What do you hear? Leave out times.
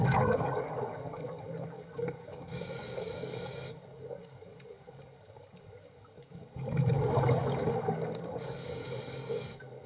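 Scuba regulator breathing heard underwater.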